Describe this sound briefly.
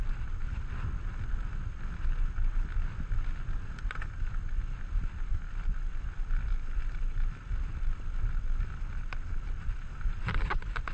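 Specialized Stumpjumper mountain bike being ridden at race pace, its tyres rumbling over tarmac and grass, with wind buffeting the microphone. Sharp knocks and rattles from the bike over bumps come now and then.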